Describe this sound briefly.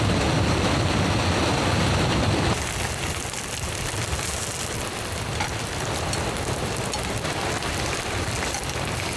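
Heavy rain pouring down on a tent, a steady dense hiss.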